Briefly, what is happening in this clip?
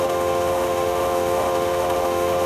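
1996 Mariner Magnum 40 hp four-cylinder two-stroke outboard motor running.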